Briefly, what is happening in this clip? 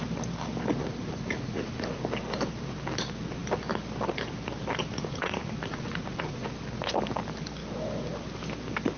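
Close-miked chewing of a soft, cream-filled Twinkie sponge cake: wet mouth sounds and bites with many irregular sharp clicks and smacks.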